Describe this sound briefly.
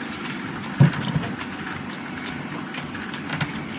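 Eating sounds: chewing and mouth noises as rice and roast chicken are eaten by hand, heard as scattered short clicks and smacks over a steady background hiss.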